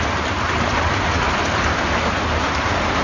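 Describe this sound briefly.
Steady rain falling, an even hiss.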